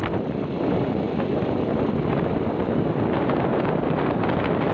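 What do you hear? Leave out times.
Motorcycle engine running with an even, quick pulsing beat while riding.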